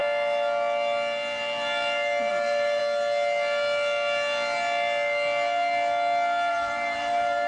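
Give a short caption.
Outdoor tornado warning siren sounding a steady, unbroken tone, the public alert that a tornado warning is in effect.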